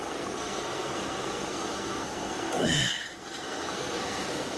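Steady fan-like rushing noise, with one short sound falling in pitch about three seconds in.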